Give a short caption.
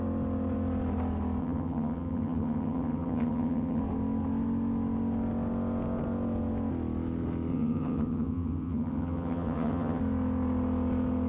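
ATV engine running at fairly steady revs, its pitch dipping and picking up again a few times.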